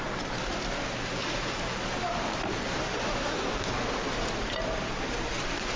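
Plastic cling wrap crinkling and crackling as it is pulled and pressed over a foam plate of sliced raw fish, with scattered sharp crackles over a steady hiss.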